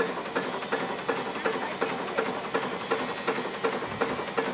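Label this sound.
steam crane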